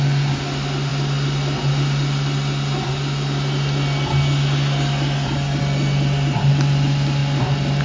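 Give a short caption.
Home-built CoreXY 3D printer running a print: a steady low hum from its fans, with the whir of the stepper motors driving the print head and extruder.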